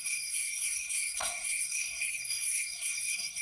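Sleigh bells jingling in a steady rhythm, about four shakes a second, with one louder hit a little under one and a half seconds in.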